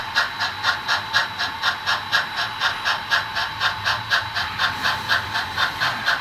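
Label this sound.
model train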